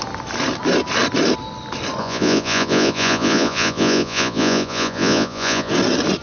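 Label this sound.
hand saw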